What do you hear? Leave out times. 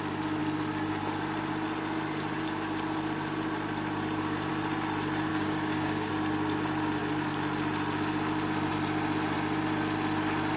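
Small Kubota diesel tractor engine running steadily while the tractor works a flooded rice paddy on cage wheels, growing slowly louder.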